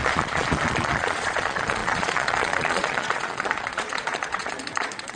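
A small crowd applauding, the clapping thinning out into separate claps toward the end.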